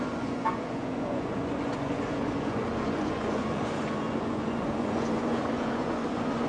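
Steady drone of a car's engine and tyres heard from inside the moving car, with a constant low hum running under it. A single short click about half a second in.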